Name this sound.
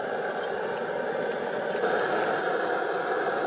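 camp stove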